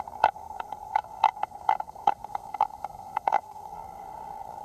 樹梅坑溪, Tamsui Dist., New Taipei City - Fault lights
Fault lights
Sony PCM D50